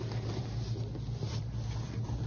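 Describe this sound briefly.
White packing wrap rustling and crinkling as it is lifted out of a shipping box, over a low steady hum.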